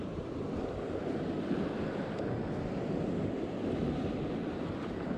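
Sea waves breaking and washing over a rocky shoreline, with wind buffeting the microphone.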